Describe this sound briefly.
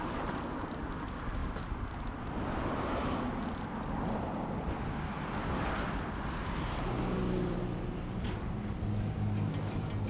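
Outdoor roadside sound of traffic passing.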